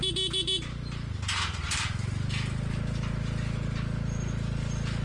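Scooter horn beeped four times in quick succession, then the scooter's engine running at low speed, with a couple of metallic clanks as it rolls over the steel deck of a suspension bridge.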